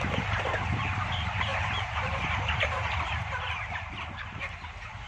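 A large flock of white broiler chickens in a closed poultry shed, many birds clucking and chirping at once in a continuous din over a low steady hum, with one sharper call about two and a half seconds in.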